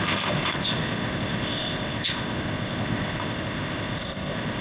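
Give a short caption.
Steady outdoor background with a few short, sharp high-pitched ticks.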